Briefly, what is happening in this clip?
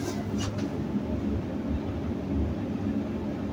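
Elevator car travelling down: a steady low mechanical rumble and hum with a few clicks.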